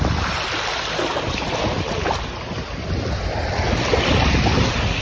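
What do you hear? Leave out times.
Sea waves washing ashore, with wind buffeting the microphone in a steady low rumble.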